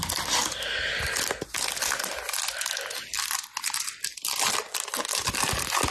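Upper Deck hockey card pack's wrapper torn open and crinkled by hand: a rustling tear, then a dense run of sharp crackles.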